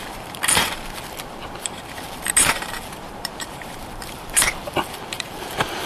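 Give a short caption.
Walmart fire steel (ferro rod) scraped with its striker over birch bark tinder: about seven short, sharp scrapes at uneven intervals. The rod is short, and he can't get a good stroke with it, so the sparks are not yet catching.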